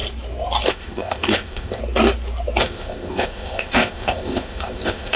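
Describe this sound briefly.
Person biting into and chewing a fried vegetable samosa with a potato filling.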